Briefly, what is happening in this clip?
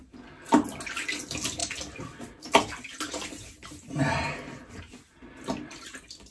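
Cold water splashed by hand in irregular bursts, with drips between, rinsing off after a wet shave.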